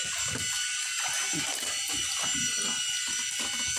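Baitcasting fishing reel being cranked steadily: a low whirring buzz with an even rhythm of handle turns, as a hooked fish is winched in against a bent rod.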